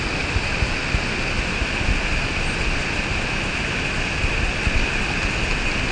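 Steady rush of running river water from a riffle, with low wind rumble on the microphone.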